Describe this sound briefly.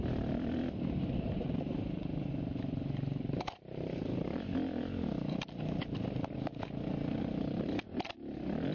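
Dirt bike engine heard close up from the riding bike itself, pitch rising and falling as the throttle opens and eases off over rough trail.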